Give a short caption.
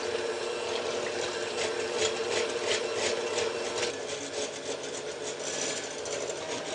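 Electric mixer with a whisk attachment running steadily, whipping heavy cream in a glass bowl, with frequent sharp clicks over the motor's hum. The cream is thickening toward stiff peaks.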